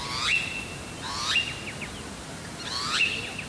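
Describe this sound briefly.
Australian bush birdsong.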